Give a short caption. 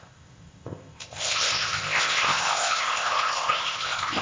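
Cold water pouring into a plastic basin of freshly boiled fish to cool them down.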